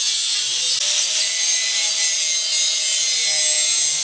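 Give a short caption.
Angle grinder with a thin cutoff wheel cutting through 1/8-inch steel square tube: a continuous high-pitched grinding screech.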